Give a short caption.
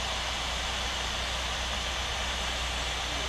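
Steady jet noise from a Boeing 777 being pushed back by a towbarless tug: an even whooshing hiss with a low rumble underneath, unchanging throughout.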